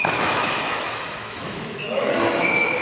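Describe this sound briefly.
Badminton rally: rackets striking the shuttlecock.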